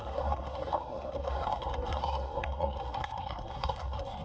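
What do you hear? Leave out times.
A ride along a bumpy dirt trail: a steady hum with wind rumbling on the microphone and scattered knocks and rattles from the bumps.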